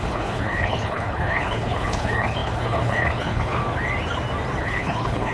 Sortedam Dossering, København, Denmark - Young cormorants on lake
Young cormorants calls, located on a small island on the northen lake. Planes, pedestrians. Distant metro construction site noise.
Cris de jeunes cormorans. Un avion. Des passants. Bruit lointain du chantier du métro de Copenhague.